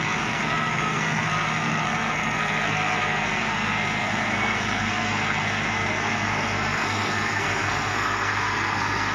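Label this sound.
tractor engine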